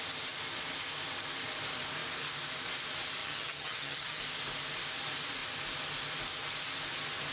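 Green chili peppers frying loudly in oil in a wok, a steady, even sizzle as they are stirred and turned with a silicone spatula.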